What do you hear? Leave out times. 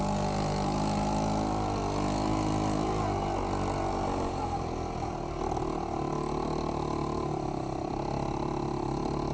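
Yamaha Grizzly 125 quad bike's small single-cylinder four-stroke engine running as it is ridden off road, the engine note rising and falling with the throttle.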